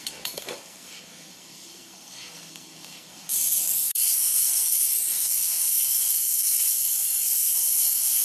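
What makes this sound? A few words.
welding torch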